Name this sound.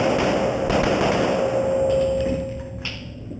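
pistol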